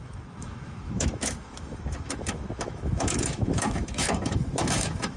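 Irregular metallic clicks and clacks from hand work on a Chevy Cheyenne pickup's stripped inner door: tools and small parts knocking against the bare steel. They come in short clusters, starting about a second in.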